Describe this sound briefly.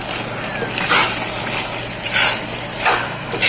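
Metal spatula stirring chicken and chopped spinach curry in a coated frying pan.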